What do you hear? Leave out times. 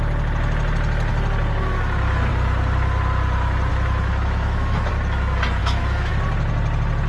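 Kubota compact tractor's diesel engine running steadily while working, its higher tones wavering slightly as the load changes, with a few short sharp clicks.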